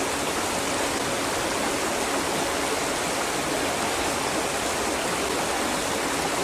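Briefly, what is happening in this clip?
Shallow creek water running steadily over rocks and riffles, an even rushing.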